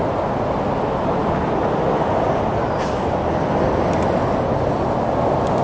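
Steady rushing road noise heard from a moving bicycle on a city street: passing traffic, tyres and air blend into one continuous wash. A few faint clicks stand out from it.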